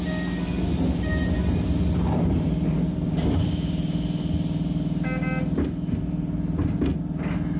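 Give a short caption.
Keisei electric train heard from the driver's cab.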